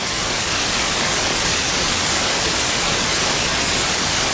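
TV static hiss (white noise), fading in over about the first second and then steady.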